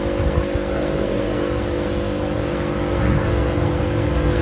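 Steady hum of small electric motors running, made up of several unchanging tones over a low rumble.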